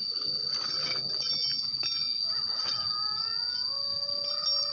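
Steady high-pitched insect drone, with a rooster crowing in one long, drawn-out, slightly rising call from about three seconds in. A few brief high pings sound about a second in and again near the end.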